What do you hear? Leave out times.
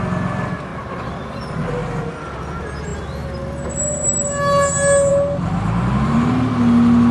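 1990 Kalmar LMV DC 10-600 ten-tonne diesel forklift running and driving off.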